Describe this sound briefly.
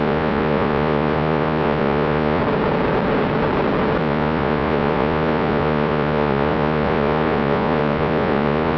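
Aircraft cabin noise in cruise flight: a steady rush of airflow with a constant engine drone carrying a few held tones.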